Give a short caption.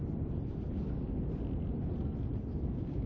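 Light wind noise on the microphone.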